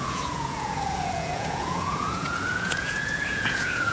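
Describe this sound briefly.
A siren wailing in a slow rise and fall.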